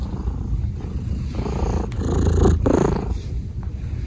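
Domestic cat purring steadily while being stroked by hand, swelling louder for about a second and a half past the middle.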